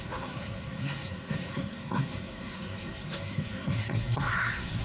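Soft, scattered taps and rustling of folded silk saree bundles being handled and set down on a woven mat.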